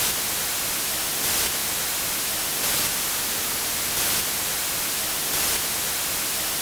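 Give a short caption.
Loud, steady static hiss from the recording.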